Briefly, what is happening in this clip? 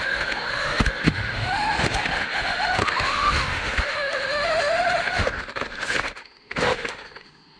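Electric RC buggy driven in short throttle bursts over stone and rocks, heard from on board: the motor and gears whine up and down while the tyres scrape and the chassis knocks against the stones.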